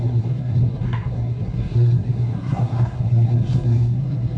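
A steady low hum runs throughout, with a few faint soft sounds from a gloved hand mashing and mixing spiced potato filling in an enamel dish.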